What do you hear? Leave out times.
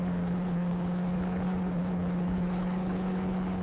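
Suzuki GSX-R sportbike's inline-four engine under way at steady revs, heard loud from the bike itself with road and wind noise.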